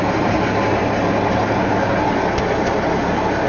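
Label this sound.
mill machinery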